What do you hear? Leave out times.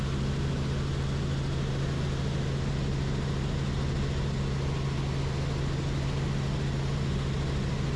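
Robinson R44 Clipper helicopter in flight: a steady drone of engine and rotors with a constant low hum, unchanging throughout.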